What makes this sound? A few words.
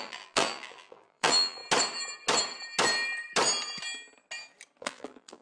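pistol gunfire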